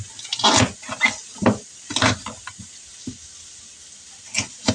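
Kitchen knife chopping bell peppers on a wooden cutting board: irregular knocks of the blade striking the board, several in quick succession, then a pause of over a second before two more near the end.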